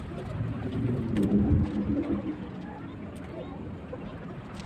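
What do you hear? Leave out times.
Poultry calling repeatedly in the background in short calls.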